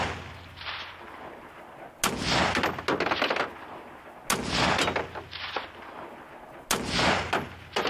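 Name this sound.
rifle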